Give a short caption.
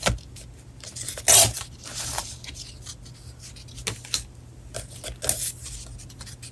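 Paper scraps rustling and sliding on a collage page under the hands, with a few light taps.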